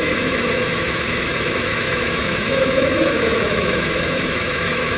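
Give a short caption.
Steady machinery hum and hiss with a thin high whine.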